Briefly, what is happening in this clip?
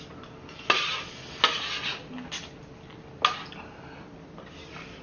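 Metal utensils clinking and scraping against a metal sheet pan of stir-fried noodles: a handful of sharp, separate clinks.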